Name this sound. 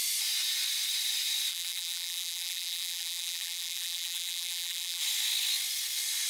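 lathe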